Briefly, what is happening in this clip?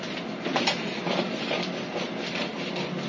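Paper pattern pieces being handled and folded on a cutting mat: scattered rustles and taps over a steady background hum.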